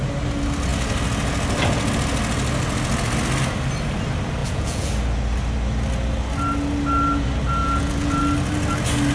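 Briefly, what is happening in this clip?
Diesel engines of a Volvo crawler excavator and dump trucks running steadily, with scattered knocks as the bucket drops soil into a truck's steel bed.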